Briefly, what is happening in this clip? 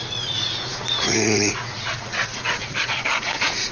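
An American pit bull panting in quick rough breaths while being petted.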